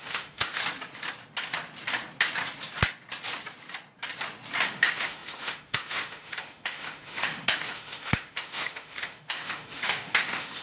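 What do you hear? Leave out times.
Wooden handloom being worked by hand: a steady clatter of rapid clicks and knocks from the beater and shuttle as silk cloth is woven.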